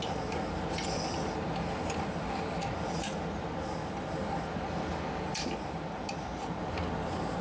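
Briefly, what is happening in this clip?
Scattered sharp metallic clicks and taps as steel transmission parts, the band and its band struts, are fitted by hand into an aluminium Powerglide transmission case, over a steady background hum.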